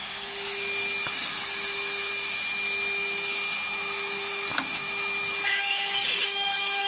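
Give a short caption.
Automatic drilling and tapping machine for wooden brushes running.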